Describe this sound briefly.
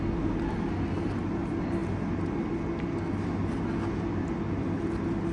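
Steady restaurant background noise: a constant low hum with faint scattered clicks and clatter.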